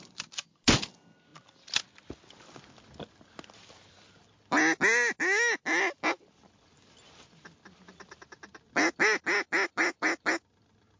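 Two shotgun shots about a second apart. Then three loud runs of evenly paced, rapid mallard quacks, several notes each, blown on a duck call.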